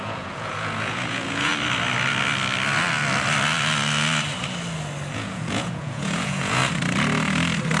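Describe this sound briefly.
Enduro dirt bike engine revving up and down as the rider works the throttle over rough grass.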